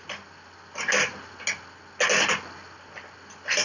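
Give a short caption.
Scattered sharp clicks and clacks of hands handling a racquet stringing machine's mounting posts and clamps.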